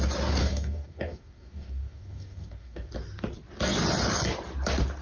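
Cardboard shipping box being worked open by hand: scratchy rustling and tearing of tape and cardboard. There is a louder tearing burst about three and a half seconds in and a sharp click just after.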